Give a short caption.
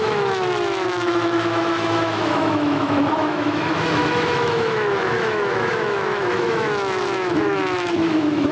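Porsche 911 GT3 Cup race cars' flat-six engines at full throttle, passing one after another in a near-continuous stream, each engine note dropping in pitch as it goes by.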